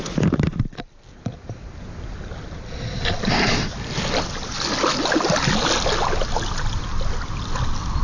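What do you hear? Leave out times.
Rustling and handling noise from hands and sleeves as a small crucian carp is unhooked, over a steady low wind rumble on the microphone.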